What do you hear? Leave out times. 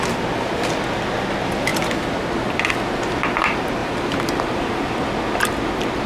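Metal spoon tapping and clinking against glass mason jars while salsa is spooned into them: a handful of light, scattered clicks and taps over a steady background hiss.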